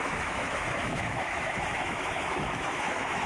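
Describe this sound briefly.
Mountain stream rushing over a rock cascade.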